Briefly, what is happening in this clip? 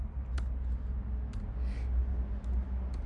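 Typing on a computer keyboard: scattered, irregular key clicks over a steady low hum.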